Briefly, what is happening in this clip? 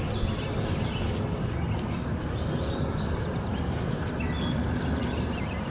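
Outdoor ambience: a steady low rumble with faint bird chirps now and then.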